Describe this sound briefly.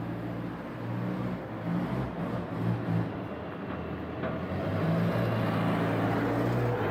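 An engine running close by and growing louder.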